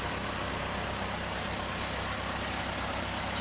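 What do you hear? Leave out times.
Kubota DC93 combine harvester's diesel engine running steadily as the tracked machine drives onto a narrow ferry barge.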